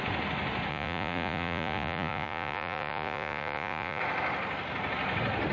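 The engine of a wooden river boat running steadily under way, a continuous rapid chugging clatter with no change in speed.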